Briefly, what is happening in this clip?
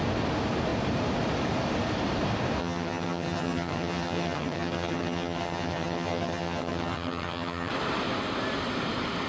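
C-17 Globemaster III's turbofan engines running on the ground.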